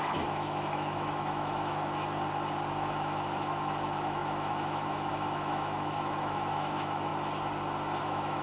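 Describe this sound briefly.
Hoover Dynamic Next front-loading washing machine running with a steady, unbroken hum and hiss.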